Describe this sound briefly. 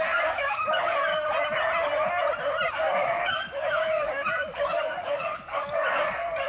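Pack of beagles baying on a rabbit's trail.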